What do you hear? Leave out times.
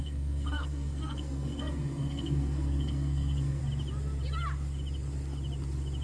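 Players calling out in short shouts across the pitch over a steady low hum.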